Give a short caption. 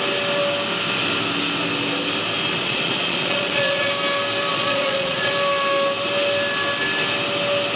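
Automated woodworking machinery running continuously, a steady mechanical hum with intermittent whining tones.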